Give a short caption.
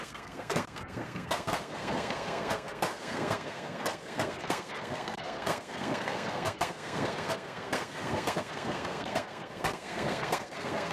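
Lesli Essentials 'Screaming Spirits' 66-shot firework cake firing: a dense, unbroken string of shots and bangs.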